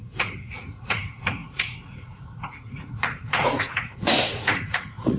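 Chalk writing on a blackboard: a quick irregular run of sharp taps and short scratches as characters are written, with a longer, louder scrape about two-thirds of the way through.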